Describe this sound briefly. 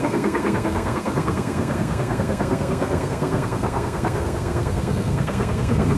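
Steady low rumble of a steam locomotive working in the distance, GWR Modified Hall No. 6989 'Wightwick Hall', swelling a little in places.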